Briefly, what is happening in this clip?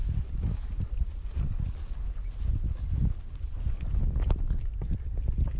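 A hiker's footsteps and the swish of tall, overgrown brush against body and pack, with heavy rumbling handling noise on the handheld camera's microphone. A steady thin high tone sits behind it.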